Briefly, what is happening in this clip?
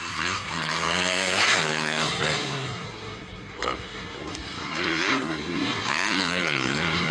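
MX2-class 250cc four-stroke motocross bikes racing past on a dirt track, engines revving hard and falling away as riders work the throttle over jumps and through turns.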